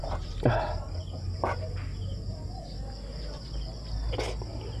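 Close mouth sounds of someone eating chicken and rice: chewing with a few sharp smacks and clicks, the loudest about two-thirds of a second in. A steady high insect drone runs underneath.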